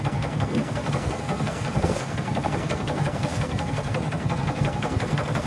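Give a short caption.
A small steam launch's engine running steadily with a fast, even mechanical beat.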